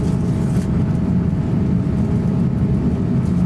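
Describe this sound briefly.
Cabin noise of an Airbus A350-900 taxiing: a steady low rumble of its Rolls-Royce Trent XWB engines at taxi power and the rolling airframe, with a faint whine held at one pitch.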